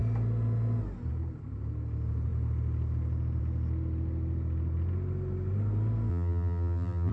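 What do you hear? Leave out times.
GiANT compact articulated loader's engine running under load, its speed stepping up and down repeatedly as the stump-ripper arm is worked.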